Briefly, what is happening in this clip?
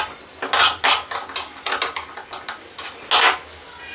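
Thin metal blade scraping and clicking against a plastic faucet cartridge in an irregular run of sharp clicks and short scrapes.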